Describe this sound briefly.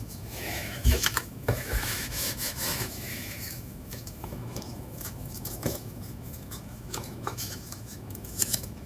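Small pieces of paper being handled and folded by hand: soft rustling and crinkling.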